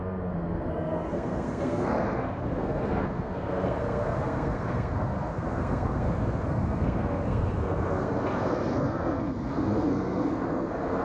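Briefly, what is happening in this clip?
1989 Kawasaki 650 SX stand-up jet ski's two-stroke twin engine running under way, its pitch rising and falling repeatedly as the throttle is worked.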